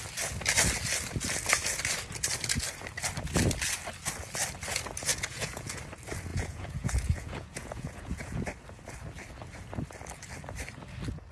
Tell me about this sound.
Soundscapes > Nature
Run in leaves some wind
I recorded this on my iPhone 17 Pro Max or me running through the leaves in my yard.